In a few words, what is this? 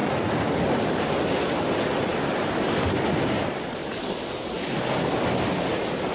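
sea waves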